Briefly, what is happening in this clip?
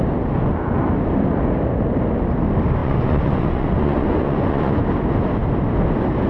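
Loud, steady wind noise buffeting the microphone during a paraglider flight.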